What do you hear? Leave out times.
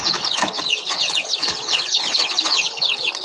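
Many small chicks cheeping continuously in a dense chatter of quick, high chirps. Scattered clicks and knocks come from hand tools on the wire mesh.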